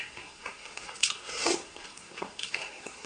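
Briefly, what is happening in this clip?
Close-miked mouth sounds of eating bakso meatballs in spicy broth: wet chewing and many short lip smacks.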